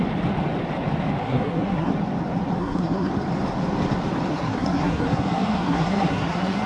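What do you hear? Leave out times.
Ride-on miniature railway train running along its narrow-gauge track, heard from aboard the passenger cars: a steady rumble of wheels on rail.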